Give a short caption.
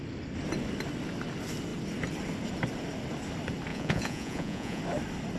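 JCB 4CX backhoe loader's diesel engine running steadily under work as the machine scrapes and pushes soil with its front bucket, with a few sharp knocks.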